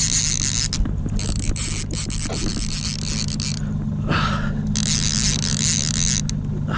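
Boat's outboard motor running steadily at trolling speed, a low even hum, with a high hiss above it that drops out briefly a few times.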